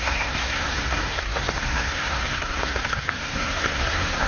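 Fountain jets arcing and splashing steadily into a shallow pool of water, a constant hiss of falling water.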